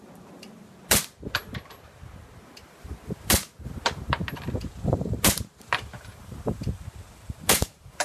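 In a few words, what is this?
suppressed pistol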